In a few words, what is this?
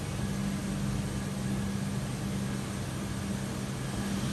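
aircraft engine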